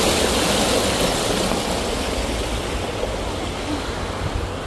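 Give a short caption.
Shallow stream rushing over rocks around stepping stones.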